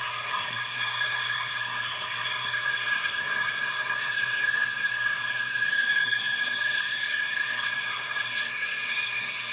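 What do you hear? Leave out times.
Benchtop two-speed bandsaw with a 4 TPI ripping blade ripping lengthwise through a pine board, a steady whine from the blade in the wood over the motor hum.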